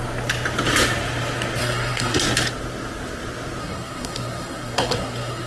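A few scattered light clicks and taps over a steady low hum.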